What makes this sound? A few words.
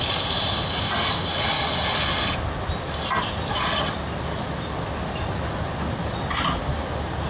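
roll-up blind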